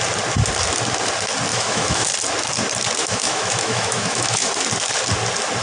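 Clear plastic packaging crinkling as a packet of puppy ID collars is handled and turned over, in two crackly bursts around the middle, with a low knock about half a second in over a steady hiss.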